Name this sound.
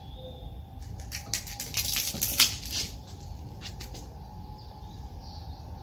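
birds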